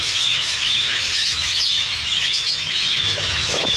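Birds chirping and squawking without a break, short high-pitched calls repeating over one another.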